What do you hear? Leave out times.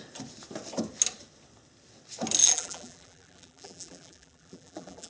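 Wrench and hex key working the nut on a 2010 Subaru Impreza's front stabilizer link, making short bursts of metal clicking and rattling.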